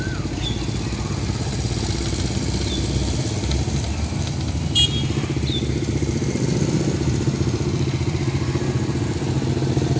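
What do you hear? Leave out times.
Motorcycle engines running at low speed, a steady low hum that swells a little and eases off, with a few short high chirps above it.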